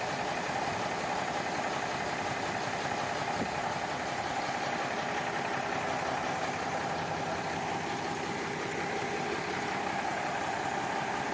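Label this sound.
diesel engine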